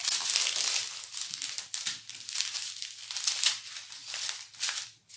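Small clear plastic bags of diamond painting drills crinkling and rustling as they are handled, with many irregular small crackles.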